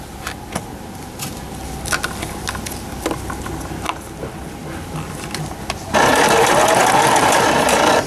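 Electric sewing machine stitching in a concealed zipper. It runs in one burst of about two seconds near the end, its motor whine rising as it speeds up. Before that come scattered light clicks and rustles as the fabric and pins are handled under the presser foot.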